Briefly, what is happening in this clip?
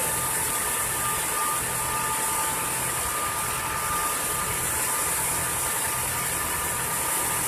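A river ferry's engine running steadily: a constant drone with a steady whine, over a hiss.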